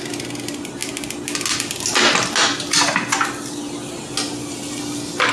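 Thin clear protective plastic film being peeled off a new iPhone XS Max: a run of soft crinkles and clicks over about two seconds, then a couple of single clicks near the end, over a faint steady hum.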